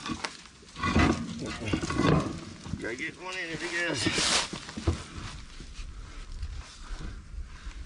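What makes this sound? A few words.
trailer wheel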